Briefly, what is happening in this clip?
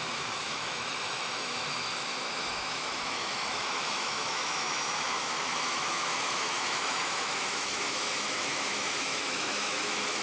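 Garrett TPE331-6 turboprop starting.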